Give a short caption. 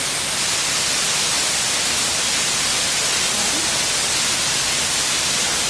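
Steady, even hiss with no other sound, typical of a camcorder's own microphone noise in a quiet dark place.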